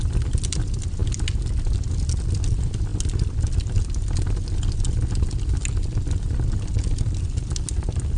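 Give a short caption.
Split wood logs burning in a brick fireplace: a steady low rumble of the fire with frequent, irregular sharp crackles and pops from the wood.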